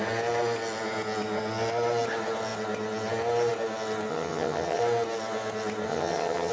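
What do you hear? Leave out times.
Model Corliss twin tandem mill engine running on its 12-volt electric motor.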